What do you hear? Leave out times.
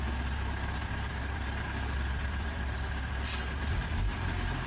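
Heavy truck's diesel engine running steadily at low speed, with several short air-brake hisses.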